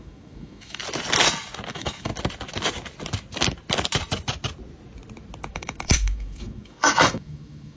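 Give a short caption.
Small model-kit parts handled by hand: a few light clicks.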